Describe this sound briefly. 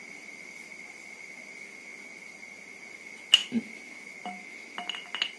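Metal regulator being screwed by hand onto a small 360 cc PCP air tank.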